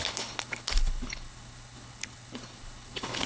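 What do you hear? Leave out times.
A mouthful of hard pretzel pieces, Snyder's of Hanover Hot Buffalo Wing and Buttermilk Ranch Flavor Doubles, being chewed.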